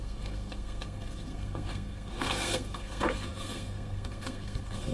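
Cardstock and double-sided tape being handled: light paper rustling, a short ripping rasp about two and a half seconds in, and a sharp tap just after.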